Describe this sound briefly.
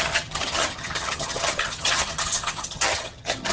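Foil blind bag being handled and torn open by hand.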